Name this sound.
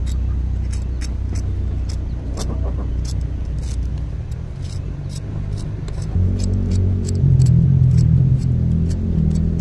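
knife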